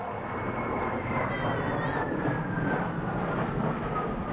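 Sukhoi Su-27P's twin AL-31F turbofan jet engines heard as a loud steady rumble, with a whine that falls slowly in pitch as the fighter passes.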